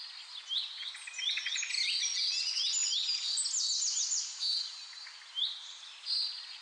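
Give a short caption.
Songbirds chirping and calling in quick, overlapping high phrases and trills.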